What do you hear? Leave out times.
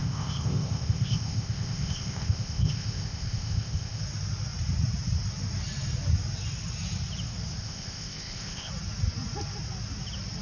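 Forest insects making a steady high-pitched drone.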